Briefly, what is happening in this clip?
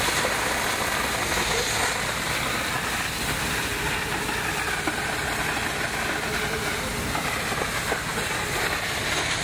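Fire-ground noise: a steady rushing hiss mixed with engine running.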